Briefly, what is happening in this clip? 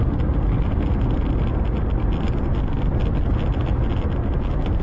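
Steady road, tyre and engine noise heard from inside a moving car.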